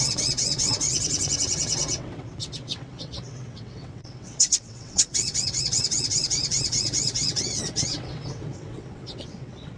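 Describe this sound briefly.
Female sunbird (sogon) calling in breeding condition.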